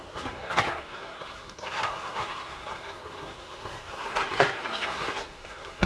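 Irregular crunching, scraping and clicking of someone climbing over loose rock and a wooden ladder, with a sharper knock about five and a half seconds in.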